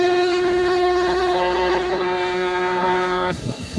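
Radio-controlled model airplane's motor running at a steady, high-pitched drone in flight. It cuts off abruptly near the end, leaving an uneven rumbling noise.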